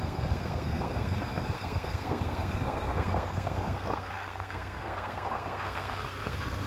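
A motor vehicle driving: a steady low engine and road rumble.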